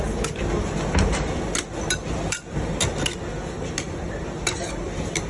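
Metal spatulas tapping and clinking against the stainless steel pan of a rolled ice cream cold plate: about a dozen sharp metallic taps at uneven intervals, with one heavier knock about a second in.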